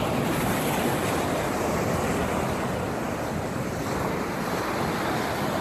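Ocean surf breaking and washing up a sandy beach: a steady rushing that swells about a second in and then slowly eases.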